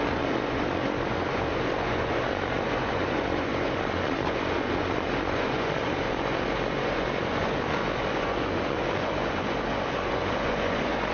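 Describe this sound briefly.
Light propeller aircraft engine droning steadily in cruise, heard from on board over a constant rush of wind.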